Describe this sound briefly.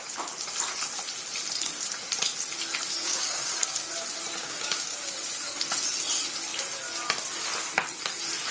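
Butterflied milkfish (dinaing na bangus) frying in hot oil in a pan: a steady sizzling hiss with frequent crackling pops of spattering oil.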